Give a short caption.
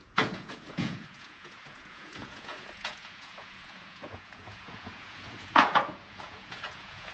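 Scattered clicks and knocks of hand tools and bolts as a solar panel mounting frame is bolted to a barn wall.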